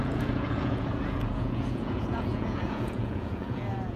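A B-17 Flying Fortress's four radial piston engines give a steady low propeller drone as the bomber flies low overhead. The drone eases slightly as it banks away.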